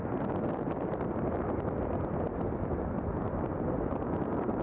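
Fighter jet's engines at takeoff power as it climbs away after takeoff: a loud, steady rushing jet noise.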